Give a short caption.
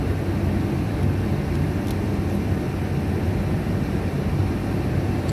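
A steady low machine hum.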